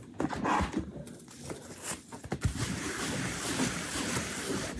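A wet wipe scrubbing over a Chalk Couture silk-screen transfer to clear dried chalk paste off it: a steady scratchy rubbing from about three seconds in. Under a second in there is a short, louder knock or rustle.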